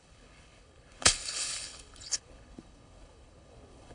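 A gap wedge striking a golf ball out of leaf litter on a forest floor: one sharp click about a second in, followed by a brief rustle of leaves and debris thrown up by the club.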